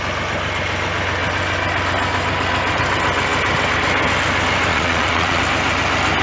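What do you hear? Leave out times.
International Harvester diesel tractor engine running steadily.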